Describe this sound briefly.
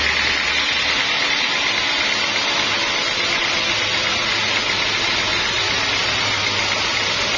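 Vertical band sawmill running steadily as its blade rips lengthwise through an acacia mangium log, an even mechanical hiss and whine of the blade in the wood.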